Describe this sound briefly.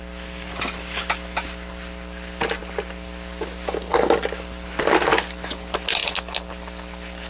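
Scattered clicks, taps and knocks of small plastic and metal parts being handled.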